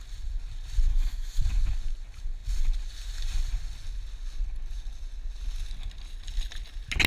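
Footsteps crunching and shuffling through dry fallen leaves down a slope, with wind rumbling on the microphone; a single sharp crack near the end.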